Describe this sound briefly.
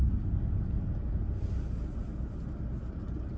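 Minibus engine running, a steady low rumble heard from inside the passenger cabin.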